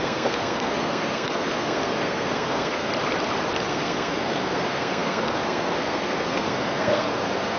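Underwater ambience picked up by a submerged camera: a steady hiss with faint, scattered clicks and ticks.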